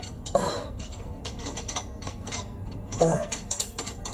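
Irregular light metallic clicking and ticking as a handmade steel exhaust pipe is handled and fitted to its hanger bracket. Two short grunts come about half a second in and just after three seconds.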